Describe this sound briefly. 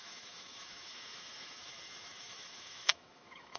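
Stick welding on an excavator arm: the electrode arc hisses steadily and faintly.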